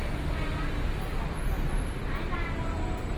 walking on the Road, Various shops voices, Traffic Sound
Please turn up the volume a little. Binaural recordings, Sony PCM D100+ Soundman OKM II
Taipei City, Taiwan, 15 April 2014